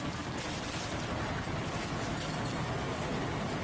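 Steady roadside background noise, mostly a continuous low traffic rumble, with no distinct event standing out.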